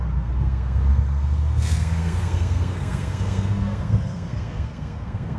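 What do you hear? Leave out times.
Hino J08E diesel engine running.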